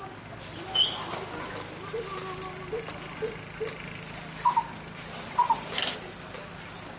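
Steady chorus of insects, crickets or cicadas, with a high note pulsing about five times a second. Over it come a few short bird calls, the loudest a pair of double chirps around the middle.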